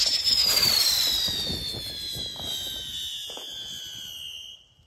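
Small helicopter-type spinning firework whistling as it whirls into the air. The whistle starts high the moment it ignites and falls steadily in pitch as the spin slows, fading out near the end without a bang.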